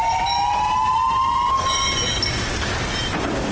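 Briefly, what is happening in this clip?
Steelworks warning siren sounding for a ladle move.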